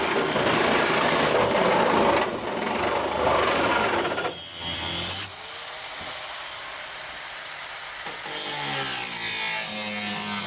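Angle grinder cutting through the sheet-metal cab of a Toyota pickup. It is loud for the first two and a half seconds, then quieter through the middle, with the pitch shifting as it bites into the metal again near the end.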